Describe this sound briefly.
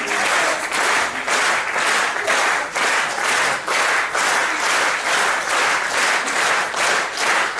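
Theatre audience applauding.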